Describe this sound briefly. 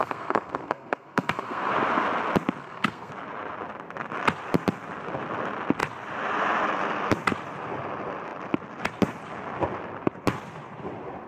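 Aerial fireworks shells bursting in a rapid, irregular barrage of sharp bangs.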